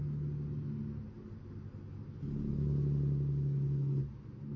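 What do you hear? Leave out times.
Cummins ISX engine of a fully loaded International ProStar dump truck running under load, heard from inside the cab.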